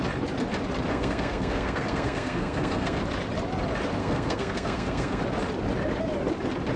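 Heritage electric tram running along its track, heard from on board: a steady noise of wheels on rails with frequent clicks.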